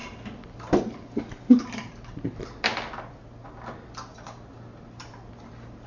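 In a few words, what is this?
dog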